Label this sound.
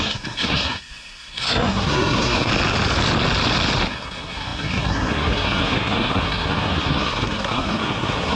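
water pump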